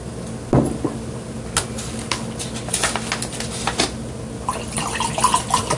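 A sharp knock about half a second in, then scattered small clicks and taps, and water pouring from a plastic bottle into a glass near the end.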